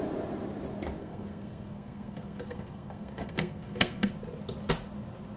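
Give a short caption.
Electric food processor grinding raw chicken with breadcrumbs.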